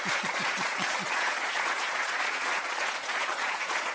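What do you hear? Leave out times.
Studio audience applauding steadily.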